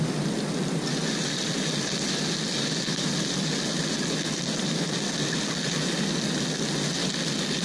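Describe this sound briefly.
Food sizzling in a small frying pan on a camp stove.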